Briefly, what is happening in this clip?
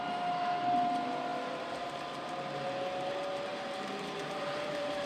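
Gauge 1 (1:32-scale) model trains running on track: the steady electric whine of the model locomotives' motors and gearing, over the rumble of wagon wheels rolling on the rails.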